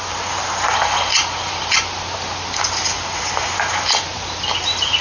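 A few sharp clicks, three of them louder, over a steady high-pitched buzz.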